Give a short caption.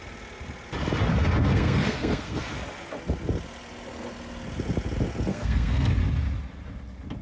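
Manitou telehandler's engine working under load as its bucket pushes and scrapes a heap of soil along a concrete pad.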